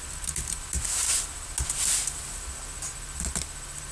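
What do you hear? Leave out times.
Typing on a computer keyboard: irregular key clicks, a few at a time with short pauses between.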